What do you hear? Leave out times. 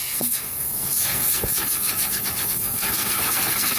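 Compressed air hissing from an air-compressor blow gun aimed at a fidget spinner.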